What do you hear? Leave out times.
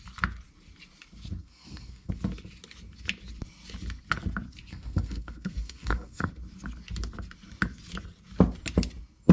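Irregular clicks, scrapes and knocks of hands handling metal snowmobile power valve parts and a folding Allen key set on a workbench while the Allen-head bolts on the power valve cover are undone.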